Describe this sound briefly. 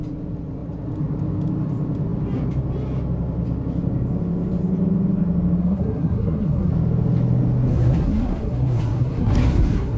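Mercedes-Benz O 530 G Citaro G articulated bus with a Voith automatic gearbox under way.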